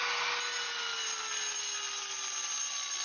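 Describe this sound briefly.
Electric angle grinder running against a concrete stair edge, its motor whine steady over a gritty hiss of abrasion.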